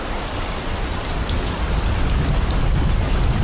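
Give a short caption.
Steady rain-like hiss with scattered fine drop ticks.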